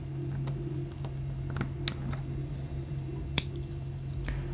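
Small clicks and taps of a plastic connector housing being handled and fitted by hand, with one sharper click about three and a half seconds in, over a steady low hum.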